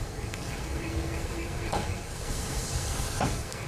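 Two sharp knocks about a second and a half apart: a steel throwing knife, thrown sidearm, striking the wooden log-round target. A faint high chirp repeats in the background.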